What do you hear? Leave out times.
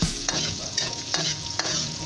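Chopped onion and garlic sizzling in hot oil in a wok.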